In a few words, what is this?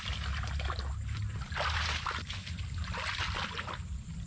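water splashing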